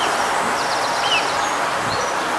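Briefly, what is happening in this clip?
Outdoor ambience of steady wind and rustling.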